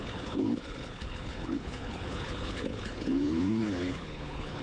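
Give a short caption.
Dirt bike engine heard from on the bike while trail riding, its revs rising and falling again and again as the rider works the throttle and gears.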